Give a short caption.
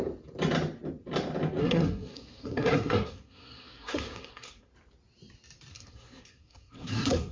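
Irregular rubbing and knocks as a pull-down kitchen faucet and its supply hoses are worked down through the sink's mounting hole.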